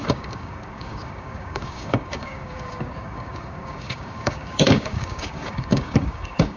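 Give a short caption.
Irregular knocks and clicks of utensils and containers being handled on a table during slime mixing.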